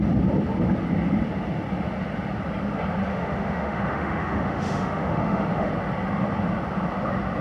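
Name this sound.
thunder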